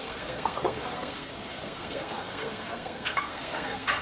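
Food frying in hot oil, sizzling with a steady hiss, and a few sharp clicks about three and four seconds in.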